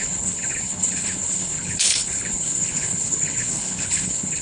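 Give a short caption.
Insects calling steadily.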